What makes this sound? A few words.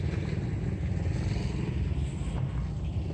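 motorcycle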